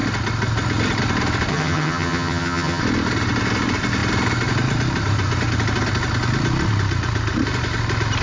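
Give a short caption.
Dirt bike engine running steadily at a low, even speed while being ridden, heard from on the bike, with another dirt bike running just ahead.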